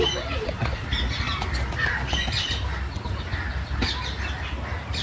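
A mix of birds calling: many short scattered chirps and squawks, over a low steady rumble.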